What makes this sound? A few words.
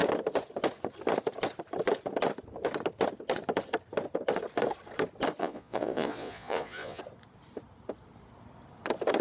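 hockey stick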